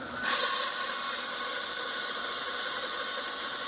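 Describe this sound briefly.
Harvey C14 bandsaw running and resawing a thick board, its thick, aggressive blade cutting through the wood as a steady hiss over the machine's steady hum.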